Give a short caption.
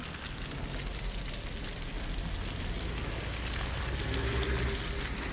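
Slushy city street noise: a steady wet hiss.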